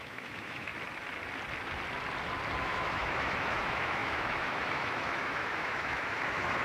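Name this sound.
crowd applause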